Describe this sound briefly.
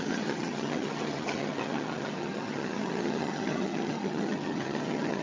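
Freight cars of a manifest train rolling past: a steady rumble of steel wheels on rail, with scattered sharp clacks.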